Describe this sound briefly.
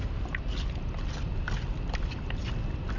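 A hand rubbing turmeric powder into wet raw chicken pieces in a steel bowl: scattered soft squelches and small clicks against the bowl, over a steady low rumble.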